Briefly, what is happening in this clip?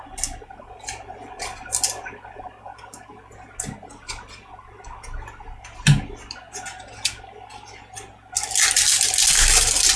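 Trading cards being handled, with scattered light clicks and taps and a couple of soft thumps.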